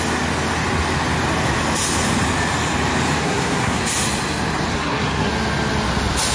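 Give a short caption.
Diesel power pack of a self-propelled modular transporter running steadily with a low drone.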